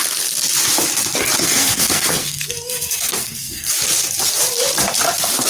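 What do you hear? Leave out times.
Bubble wrap and cardboard packaging crinkling and rustling as a parcel is pulled open by hand, with many small crackles.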